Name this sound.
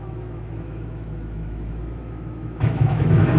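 vehicle engine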